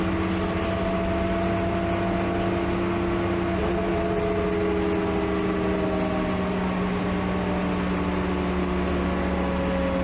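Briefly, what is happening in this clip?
2005 New Flyer C40LF CNG transit bus heard from inside the cabin while under way.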